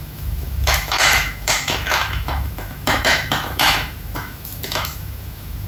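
A quick run of small clicks and taps as a paintbrush works paint in the pans of a metal watercolour tin, scattered over about four seconds, with a faint hum underneath.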